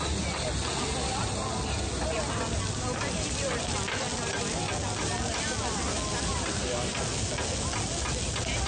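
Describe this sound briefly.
Food sizzling steadily on a hot flat-top griddle, with irregular sharp clicks and scrapes of two metal spatulas chopping and tossing it on the steel plate.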